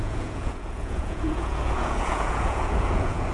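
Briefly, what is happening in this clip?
Wind rushing over the microphone of a Honda NC750X motorcycle riding at road speed, over a low steady rumble.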